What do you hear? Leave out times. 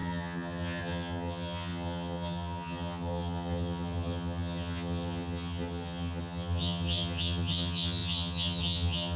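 A rooster and chicks foraging: faint clucking and soft peeping with a few sharp clicks.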